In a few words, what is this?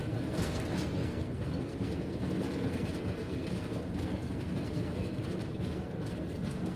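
cable car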